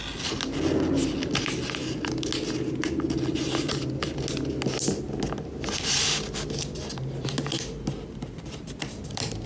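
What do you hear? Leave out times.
Sheet of origami paper being folded and creased by hand: rustling and crinkling with sharp crackles as the folds are pressed flat.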